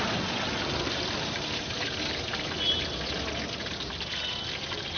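Masala fish deep-frying in a large kadhai of hot oil, a steady sizzle with fine crackling, as the fried pieces are lifted out on a slotted skimmer and oil drips and trickles back into the pan.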